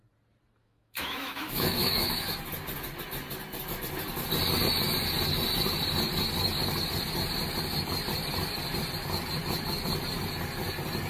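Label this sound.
boat engine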